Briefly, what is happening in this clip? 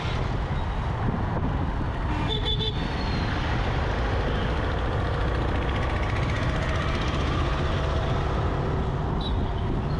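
Steady rumble of wind and engine from a motorcycle riding along a busy highway, with surrounding road traffic.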